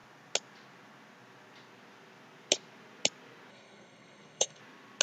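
Computer mouse button clicking: about six sharp single clicks at uneven intervals, against a near-silent room.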